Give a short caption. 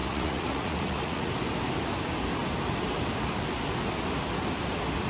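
Waterfall cascading over rock ledges into whitewater rapids: a steady, unbroken rush of water.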